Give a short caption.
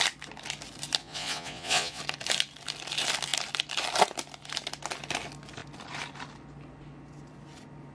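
Foil wrapper of a Pokémon TCG Guardians Rising booster pack being torn open and crinkled by hand.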